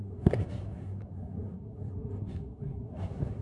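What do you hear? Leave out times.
Blankets rustling and a phone being handled under them.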